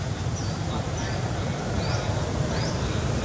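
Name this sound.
chirping animal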